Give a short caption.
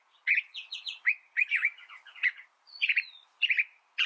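California thrasher singing.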